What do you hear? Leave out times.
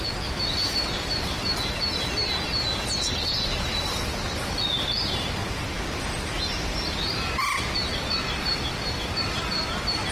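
Outdoor garden ambience.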